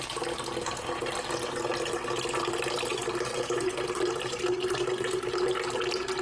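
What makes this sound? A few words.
liquid pouring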